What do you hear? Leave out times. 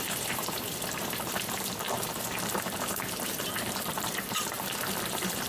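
Caramelized salmon braise simmering in an open clay pot, its sauce bubbling and sizzling steadily. A few light clicks of the spoon and chopsticks against the pot.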